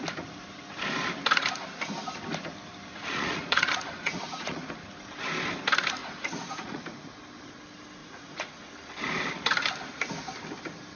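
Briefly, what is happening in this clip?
Industrial automatic button-attaching sewing machine running its sewing cycles.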